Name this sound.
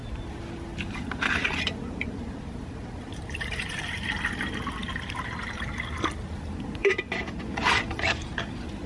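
pouring water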